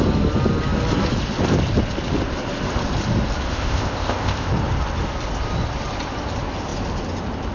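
Wind buffeting the microphone of a camera on a moving bicycle, over a low rumble of passing city traffic and tyres hissing on a wet road.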